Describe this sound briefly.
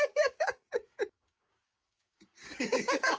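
Laughter.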